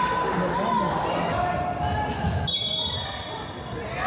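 Voices and chatter echoing around a school gym during a volleyball match, with a short, shrill referee's whistle just under three seconds in.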